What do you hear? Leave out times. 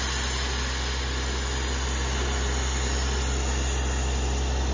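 Truck-mounted borewell drilling rig's engine running steadily while water and slurry are blown out of the bore.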